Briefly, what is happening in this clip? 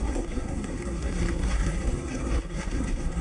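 Continuous loud rumble of wind buffeting the microphone together with a dryland mushing rig's wheels rolling fast over a dirt trail, steady throughout.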